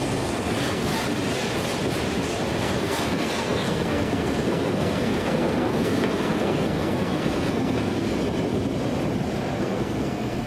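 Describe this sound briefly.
A Class 97/3 diesel locomotive, a rebuilt Class 37 with an English Electric V12 engine, running through on a train of hopper wagons.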